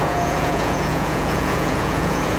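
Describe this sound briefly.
Sawmill machinery running with a steady loud drone and hum.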